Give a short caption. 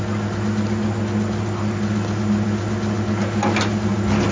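Pickup truck idling: a steady low hum.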